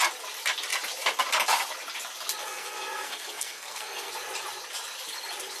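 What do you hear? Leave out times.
A pot bubbling and steaming on a wood-fired stove, a steady watery hiss.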